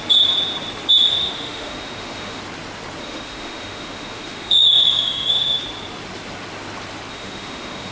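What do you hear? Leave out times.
Referee's whistle at a swimming race start.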